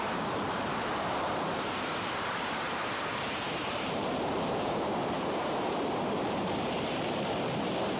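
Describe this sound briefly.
Loud rushing wind over the microphone of a camera flying with wingsuit flyers. It is a steady roar of airflow that swells and shifts in tone now and then.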